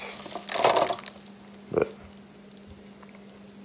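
A brief rustle of plastic packaging about a second in as a valve spring is lifted out of its bubble-wrapped box, over a faint steady hum.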